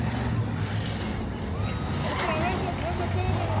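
Race car engines running on the oval, a steady low drone, with people's voices talking over it in the second half.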